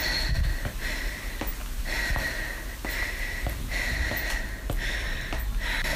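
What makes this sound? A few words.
breathing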